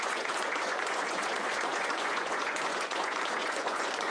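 An audience applauding, a steady crowd of hands clapping at the end of a talk.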